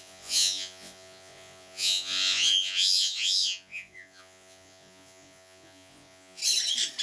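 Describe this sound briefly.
Small parrots giving short whistled chirps over the trickle of small bird-bath fountains.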